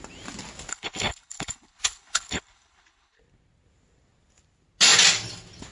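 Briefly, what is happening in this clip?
Thin copper magnet wire off a small transformer rustling and ticking as it is pulled loose and bunched by hand.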